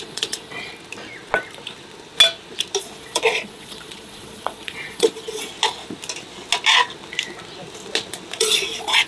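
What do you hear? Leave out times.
Sharp, irregular clinks and taps of a metal spoon against a frying pan and a stainless steel stockpot.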